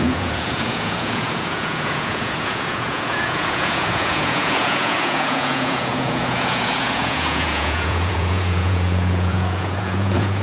Montreal: St-Laurent (1601 block) - St-Laurent (1601 block)
equipment used: Panasonic RR-US750
It's winter. The sun will set in about an hour or so.
Montreal, QC, Canada, 9 January 2009